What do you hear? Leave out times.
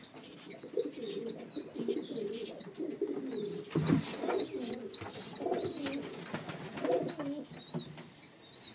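Young racing pigeons in a loft squeaking.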